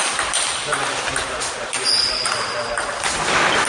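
Table tennis ball being hit back and forth in a rally: about a dozen sharp ticks of ball on bats and table, the loudest about half a second in. A brief high squeak about two seconds in.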